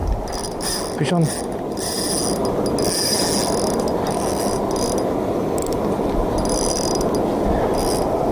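A spinning reel being cranked to retrieve line, its gears whirring in short spurts.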